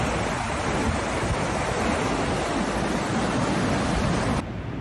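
Floodwater rushing through a street: a loud, steady rush of fast-moving water that cuts off suddenly near the end, leaving a quieter rushing noise.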